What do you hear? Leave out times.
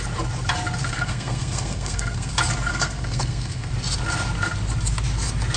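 Electrical tape being pulled off the roll and wrapped by hand around a crimped wire connector: a crackly rustle with scattered small clicks and handling noise.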